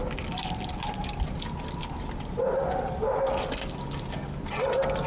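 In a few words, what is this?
dog chewing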